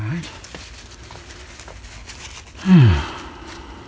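A man's voice making two short, wordless vocal sounds that fall in pitch, one at the start and a louder one about three seconds in, with a few faint clicks between them.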